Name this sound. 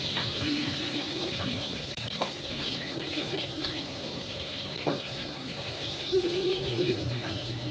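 running water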